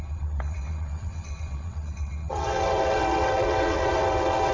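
Diesel freight locomotive's air horn sounding one long blast for a grade crossing, a chord of several tones that starts suddenly about halfway through and holds. Before it there is only a steady low rumble.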